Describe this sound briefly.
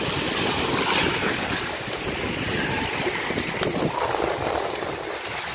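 Small waves washing up and breaking on a sandy shore, with wind buffeting the microphone.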